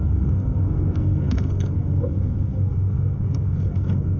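Boat's electric trolling motor running with a steady low hum, with a few light clicks and knocks on the boat.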